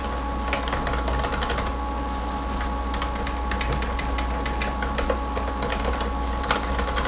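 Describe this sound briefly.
Typing on a computer keyboard: irregular, quick key clicks as code is typed and edited. A steady low hum runs underneath.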